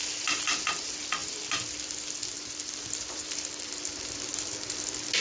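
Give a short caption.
Butter melting and sizzling in a hot nonstick pan, a steady hiss that slowly eases.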